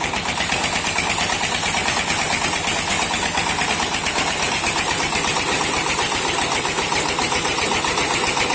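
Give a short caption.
Small diesel engine driving a paddy threshing machine, running steadily under load with a fast, even knock while the threshing drum strips rice fed into it.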